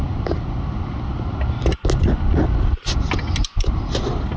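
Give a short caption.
Ratchet wrench and socket tightening the power steering belt's tensioner bolt.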